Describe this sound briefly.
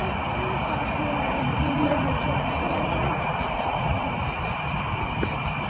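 Steady night-time chorus of insects such as crickets, several high-pitched trills holding on without a break.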